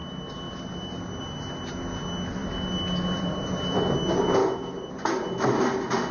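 Parts of an opened can vending machine being handled: a steady low hum, then rattling and several sharp metal knocks in the second half.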